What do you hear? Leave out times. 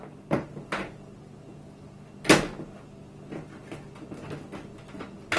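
Fluorescent tubes being fitted into the fixture's lamp holders and the plastic lens cover being put on: scattered clicks and knocks.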